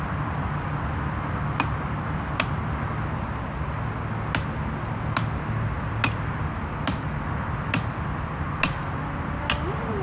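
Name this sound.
knocks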